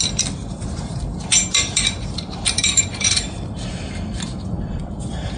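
Steel hand tools clinking and tapping against a brake rotor and hub as a combination wrench and a screwdriver are fitted to loosen the rotor retaining screw: scattered clinks in small clusters, the sharpest about two seconds in.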